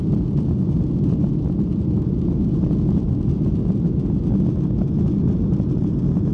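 Steady, low-pitched cabin noise of a Boeing 737-900 in its climb after takeoff: the CFM56-7B jet engines and rushing air heard from inside the cabin, even and unchanging throughout.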